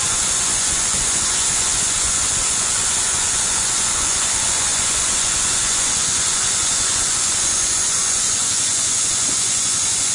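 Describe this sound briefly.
Sawmill band saw cutting a white teak log lengthwise, a loud, steady high whine over hiss as the blade runs through the wood.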